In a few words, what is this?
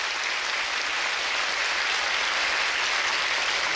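crowd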